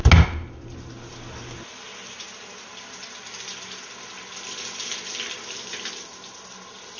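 A sharp knock, then water running steadily, as from a tap, for about seven seconds before stopping abruptly.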